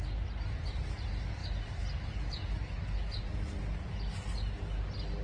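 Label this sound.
bird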